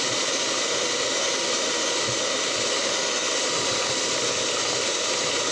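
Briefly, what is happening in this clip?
Electric hand mixer running steadily at speed, its beaters whisking egg yolks and sugar until they thicken and grow in volume.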